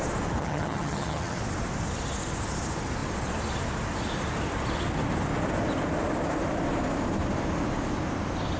under Glendale Bridge, St. Catharines, ON, Canada - The Twelve | Under Glendale Bridge
The first recording was made with an H2n placed on the ground in the reverberant space under the Glendale Avenue Bridge crossing the Twelve Mile Creek. The site was the west side on a trail maybe 10 meters above creek level (variable because of nearby hydroelectric power generation) and perhaps about the same distance to the underside of the bridge. The second recording is 62 meters away on the pedestrian bridge where I dropped a hydrophone into the water; the current was quite swift. The bridge was built in 1975 replacing a single lane bridge built in 1912 and its story includes local government amalgamation and the rise of shopping centres in North America; the Pen Centre on Glendale Avenue was built in 1958.
Golden Horseshoe, Ontario, Canada, 28 July 2020